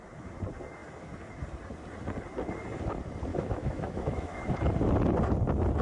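Gale-force wind buffeting the microphone and rushing past a pole of Yagi TV aerials, with a faint high steady whistle of the wind singing through the aerials. A stronger gust comes in about four and a half seconds in.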